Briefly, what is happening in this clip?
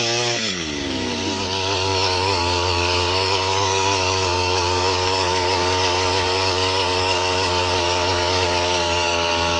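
Brush-cutter engine running hard, driving a tiller attachment whose tines dig into soil.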